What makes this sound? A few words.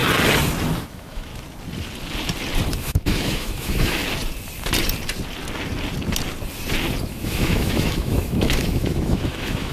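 wind noise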